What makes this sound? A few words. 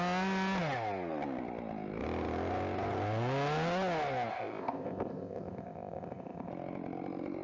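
chainsaw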